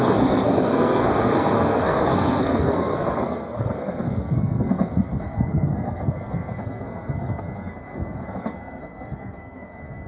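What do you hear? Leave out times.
NS VIRM double-deck electric multiple unit passing close by at speed.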